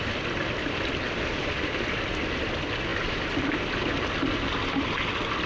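Water from an inlet pipe falling steadily into a small concrete pond, a continuous splashing with a few faint ticks near the end.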